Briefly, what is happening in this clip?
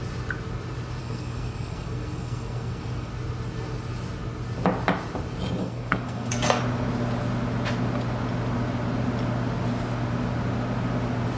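A socket ratchet clicks in quick runs as the bolts holding the overdrive's solenoid are unscrewed, with a few knocks of metal parts on the bench.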